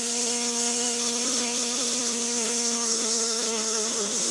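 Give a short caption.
Steam hissing loudly from a live-steam model locomotive.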